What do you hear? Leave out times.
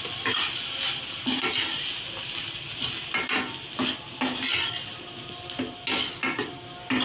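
A metal spatula scraping and clinking against a stainless steel kadai, stirring ground roasted gram and chilli powder into cooked beans over a steady low sizzle.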